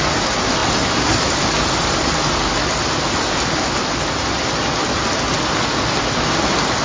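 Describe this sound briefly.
Steady hiss of heavy rain blended with a lumpia frying in oil on a flat steel griddle, with a few sharp metal clicks from tongs against the griddle.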